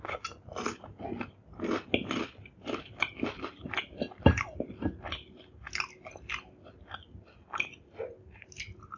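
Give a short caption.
Close-up crunching bites and wet chewing of syrup-soaked shahi jilapi (jalebi), eaten by hand, in an irregular run of crisp crackles and smacks.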